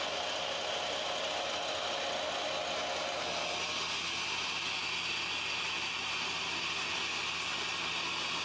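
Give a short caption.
Mazak SQT 250MY CNC turning center running: a steady mechanical hum and hiss with several steady tones.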